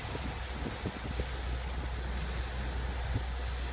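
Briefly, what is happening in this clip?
Road noise inside a moving car's cabin.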